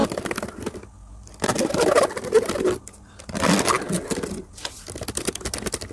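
Typing on a laptop keyboard: quick, light key clicks, thickest in the second half. Two louder stretches of indistinct noise come in the first half.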